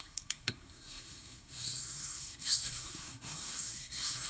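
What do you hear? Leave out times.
A steel knife blade scraping in repeated strokes across the 2000-grit side of a Venev bonded diamond sharpening stone.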